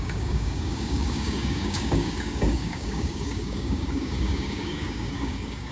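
Merseyrail Class 507/508 electric multiple units being towed past as dead stock, their wheels rumbling over the rails with a few sharp clacks.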